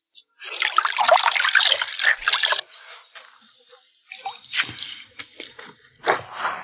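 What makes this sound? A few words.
cooking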